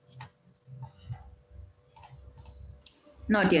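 A handful of faint, scattered computer mouse clicks while a screen share is being set up, followed near the end by a man's brief spoken hesitation.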